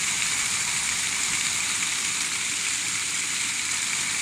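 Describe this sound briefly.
Steady rain falling on garden foliage and grass: an even hiss that slowly grows quieter.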